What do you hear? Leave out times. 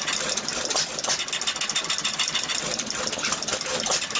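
Old Buzacott farm pump engine being started.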